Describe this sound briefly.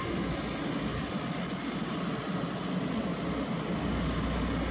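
SANY SY75C mini excavator's diesel engine running steadily as the machine works.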